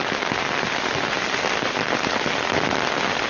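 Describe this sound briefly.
Heavy rain falling steadily on a wet wooden deck and gravel ground, an even hiss dotted with the sharp splashes of many separate drops.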